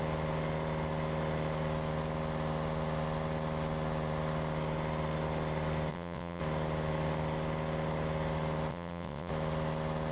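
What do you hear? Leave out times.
Engine and propeller of an open weight-shift ultralight trike running at a steady cruise setting, a constant loud drone.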